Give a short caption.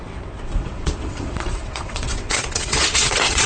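A sealed basketball card pack's foil wrapper being crinkled and torn open by hand.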